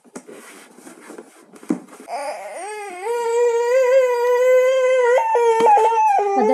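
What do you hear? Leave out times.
A toddler crying.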